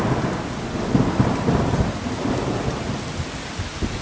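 A roll of thunder, loudest at the start and fading away, over steady rain.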